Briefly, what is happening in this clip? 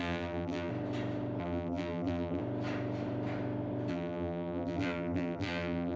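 A power cutoff tool cutting sheet metal.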